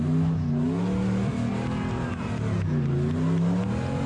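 Four-wheel-drive's engine revving up and down again and again as it crawls over wet rocks.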